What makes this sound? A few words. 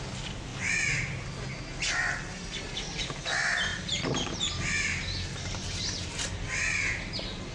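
crow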